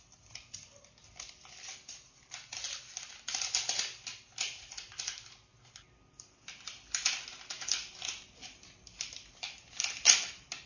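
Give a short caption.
Sticker sheets crinkling and crackling as they are handled and stickers are peeled off. The rapid clicky crackles come in several bursts with quieter gaps between.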